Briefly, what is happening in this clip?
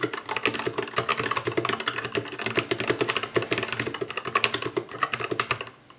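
Fast touch-typing at about 80 words a minute on a custom 65% mechanical keyboard with Gateron Brown tactile switches and XDA-profile dye-sub keycaps: a dense, continuous clatter of keystrokes, broken by a few short pauses.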